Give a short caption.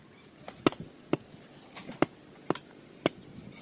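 Machete blade chopping and knocking into a length of bamboo: a dozen or so sharp knocks at uneven intervals.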